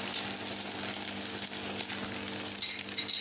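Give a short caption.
Beaten eggs sizzling in hot oil in a nonstick frying pan.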